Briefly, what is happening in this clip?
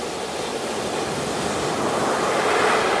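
Ocean waves breaking on a beach.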